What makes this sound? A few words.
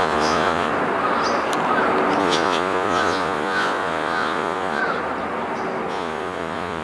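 crow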